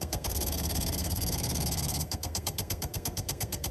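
Impact sprinkler spraying water, its arm ticking. There is a steady spray hiss with faint rapid ticking at first, then from a little past the middle a clear, even ticking at about eight ticks a second.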